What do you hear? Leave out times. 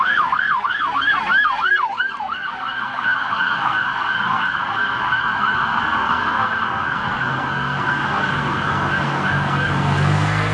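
Police car siren: one slow rising wail.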